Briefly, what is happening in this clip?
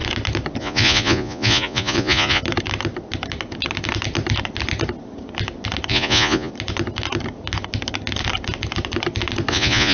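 Typing on a custom 3D-printed mechanical keyboard with PBT double-shot keycaps, its case damped with PE foam, Poron tape and a rice-filled cavity, sitting on a bare wooden desk without a mat.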